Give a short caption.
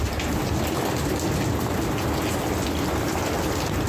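Steady rain falling: an even hiss packed with many close, sharp drop hits.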